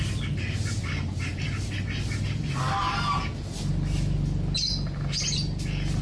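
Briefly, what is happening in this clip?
Farmyard poultry calling.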